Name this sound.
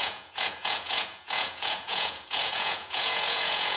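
impact wrench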